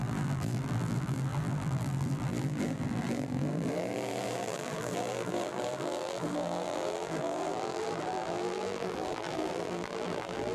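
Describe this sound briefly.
Cars accelerating away one after another, their engines revving up in rising sweeps.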